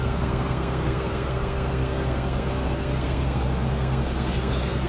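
A fishing boat's engine running steadily, a continuous low drone that holds the same level throughout.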